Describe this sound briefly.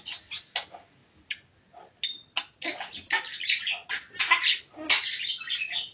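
Budgerigar chattering in bursts of chirps and warbles, with sharp little clicks as it pecks at a bare toe.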